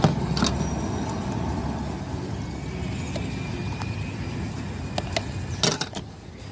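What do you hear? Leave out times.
Steady street traffic noise, with a few sharp clicks and knocks from plastic bottles and containers being handled.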